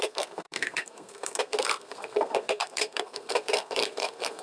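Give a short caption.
Close-miked crunching and chewing of chalk pieces coated in clay paste, a dense run of crisp crunches and crackles as the chalk is bitten and broken up in the mouth.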